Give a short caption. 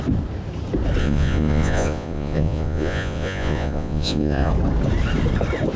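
Wind buffeting the microphone and choppy sea water slapping against a kayak hull, an irregular low rumble that swells and falls.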